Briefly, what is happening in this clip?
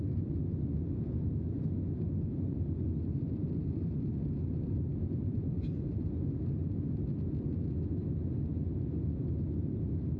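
Steady, loud roar of an Airbus A320's jet engines and airflow, heard from inside the passenger cabin during the climb after takeoff.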